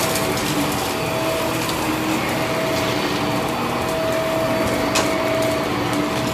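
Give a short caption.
HART cordless stick vacuum running on carpet, with a steady motor whine and a few sharp clicks and rattles as bits of debris are sucked up. It grows louder late on as the vacuum comes closer.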